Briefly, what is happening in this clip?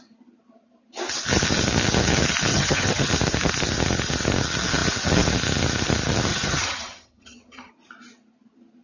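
MIG welder arc crackling steadily as it lays weld on the sheet steel of a 1929 Ford Model A door, in three runs that each stop abruptly.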